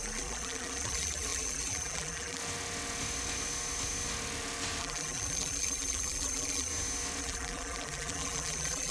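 Scale RC UH-60 Black Hawk helicopter in flight, heard from inside its fuselage: a steady drivetrain whine with several constant tones, one of them high-pitched, over rotor and airflow rumble.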